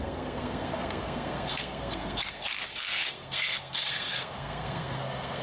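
Impact wrench run in about five short bursts of rapid hammering over roughly two seconds, breaking loose and backing out old spark plugs.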